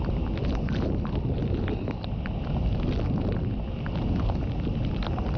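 Waterfall in heavy flood: a loud, steady rumble of falling water, with wind buffeting the microphone and scattered crackles through it.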